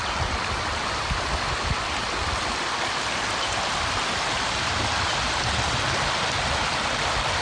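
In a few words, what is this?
river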